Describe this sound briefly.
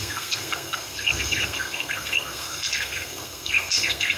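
Budgerigar chattering in a quick stream of high chirps and warbles, with a few sharper, louder calls scattered through.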